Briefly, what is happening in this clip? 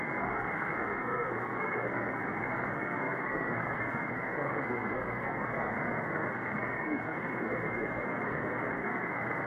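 SDRplay RSPduo receiver tuned to the 160-metre ham band at 1.930 MHz, giving loud, steady static hiss through a narrow voice filter.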